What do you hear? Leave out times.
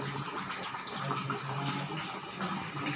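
Chicken and potato curry boiling hard in a metal wok, a steady bubbling with many small pops and spits.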